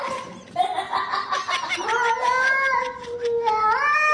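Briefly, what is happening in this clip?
A cat yowling in long, drawn-out calls that rise and fall in pitch.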